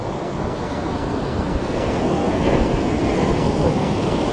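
Sea surf: waves breaking and washing up the sand, swelling louder over the first couple of seconds, with wind buffeting the microphone.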